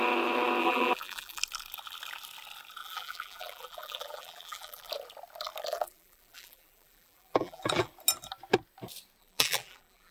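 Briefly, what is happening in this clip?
Electric blender (mixer-grinder) blending chopped fruit.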